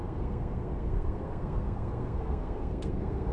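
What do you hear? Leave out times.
Steady road and wind noise inside a Tesla Model 3's cabin at motorway speed, about 120–130 km/h, with no engine note. It is an even, low rumble that keeps on without change.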